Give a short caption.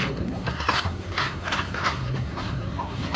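Scissors snipping through a sheet of colour paper in short, irregular cuts, with the paper rustling as it is turned and handled.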